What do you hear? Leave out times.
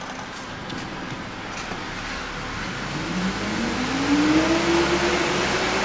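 1994 Toyota Camry four-cylinder engine pulling the car on a chassis dynamometer.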